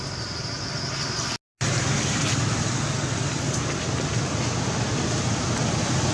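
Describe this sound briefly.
Steady low rumbling background noise with a light hiss.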